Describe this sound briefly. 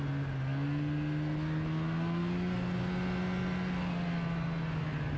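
Polaris snowmobile engine running under throttle as the sled rides along a trail, heard close from the rider's seat, its pitch rising and falling with the throttle.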